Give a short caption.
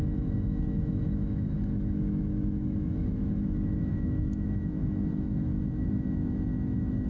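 Loud, steady cabin noise of an airliner's turbofan jet engines at takeoff power during the initial climb, heard from a seat beside the wing engine: a deep drone with several steady hums and a thin high whine.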